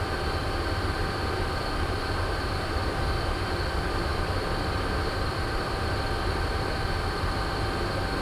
Moulins, Allee des soupirs, WWTP by night 1
France, Auvergne, WWTP, night, insects, binaural
Moulins, France, May 2011